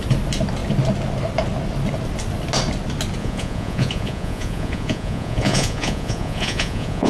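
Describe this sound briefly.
Small metal clicks and taps of a screwdriver and screws being worked out of the clutch arm cover on a 66cc two-stroke bicycle engine's crankcase.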